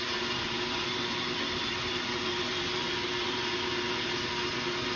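Large stainless-steel commercial juice machine running with a steady motor hum while blending pineapple for juice.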